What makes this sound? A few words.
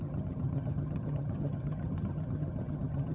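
motorcycle engine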